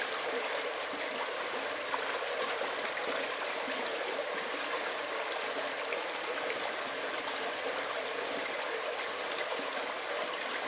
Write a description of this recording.
Recorded inside a concrete pipe under Park Rd 1C (between Bastrop and Buescher State Parks) with Alum Creek passing underway. Equipment: Marantz PMD661 & a stereo pair of DPA 4060's